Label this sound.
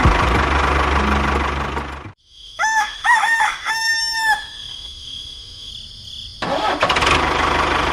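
rooster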